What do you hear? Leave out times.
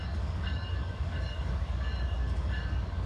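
Union Pacific diesel locomotives rumbling steadily as a train moves through the yard.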